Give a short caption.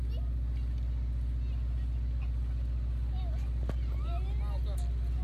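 A vehicle engine idling steadily, a deep even hum throughout.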